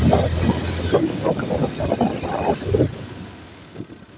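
Motorcycle riding along, with wind and engine noise buffeting the handlebar-mounted microphone; about three seconds in the noise falls away sharply as the bike slows down.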